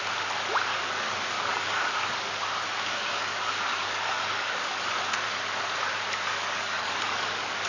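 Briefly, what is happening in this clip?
Steady pattering and trickling of water on a koi pond's surface, with scattered small drips and plops.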